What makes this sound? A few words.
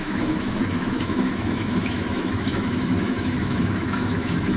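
rushing noise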